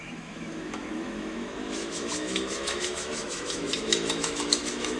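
Wet hands rubbing a bar of homemade beeswax and glycerin soap into a lather: a quick run of small squishy, clicking squelches that starts about one and a half seconds in and grows busier.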